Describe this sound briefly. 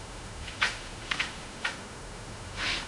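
Hardware cloth wire mesh clicking and scraping as it is handled and bent over a wooden block.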